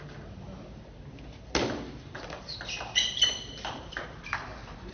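Table tennis rally: the plastic ball clicks sharply off paddles and table, about two strikes a second, starting about two seconds in, with a short high ping on many hits.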